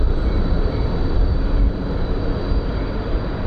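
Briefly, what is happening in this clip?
Bombardier E-class low-floor electric trams on street track: a tram passing close.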